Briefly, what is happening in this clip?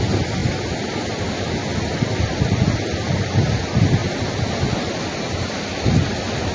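Steady rush of a waterfall and falling water, with low gusts of wind on the microphone now and then.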